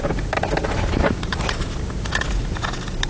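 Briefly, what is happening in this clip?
Small screwdriver driving small bolts into a carbon-fibre and plastic screen housing: irregular light clicks and short scrapes of the driver and bolts, with knocks as the housing is handled.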